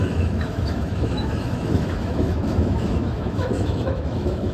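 Freight train of covered sliding-wall wagons rolling past, its wheels clattering steadily over the track.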